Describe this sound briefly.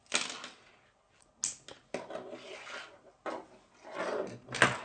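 Plastic K'nex rods and connectors clicking and clattering as they are handled and snapped together on a wooden tabletop: a handful of separate clicks and short rattles.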